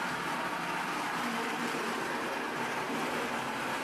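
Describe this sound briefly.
Battery-powered Distler H0 toy train running steadily around its track: the small electric motor whirring with the wheels running on the rails.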